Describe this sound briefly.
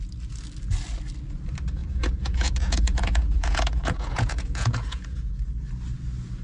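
Takeout food packaging and utensils being handled.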